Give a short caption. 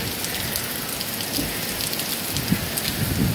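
Heavy hurricane rain falling steadily.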